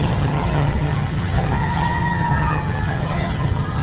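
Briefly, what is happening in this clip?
Roosters crowing several times, each crow a long arching call, over a steady low background.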